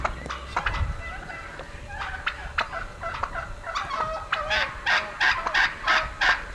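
Wild turkeys calling in a steady run of evenly spaced calls, about three a second. Between about a half and three and a half seconds in, the calls drop to quieter, scattered ones, and a second run starts about four and a half seconds in.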